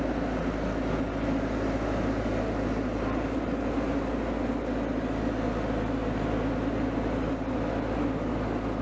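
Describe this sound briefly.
Tracked excavator's diesel engine running steadily while the bucket digs into a pile of snow and dirt.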